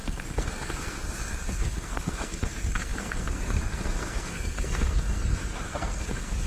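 Mountain bike descending a dirt trail at speed: wind rumbling on the microphone and tyres rolling over dirt and rocks, with scattered clicks and rattles from the bike.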